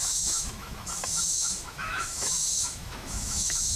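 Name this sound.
cordless drill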